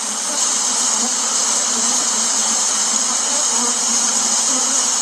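A honeybee swarm buzzing steadily, the dense drone of many bees in flight together.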